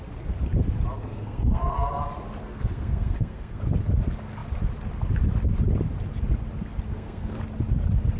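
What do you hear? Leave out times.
Wind gusting on the microphone in uneven low rumbles.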